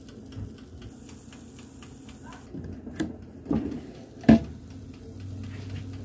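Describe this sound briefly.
Toaster oven's mechanical timer ticking rapidly and evenly over a low steady hum.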